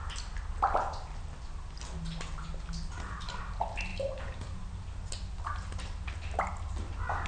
Vaikutenai, Lithuania, abandoned farm ambience
big abandoned farm from soviet times, the roof is half deteriorated, trash everywhere...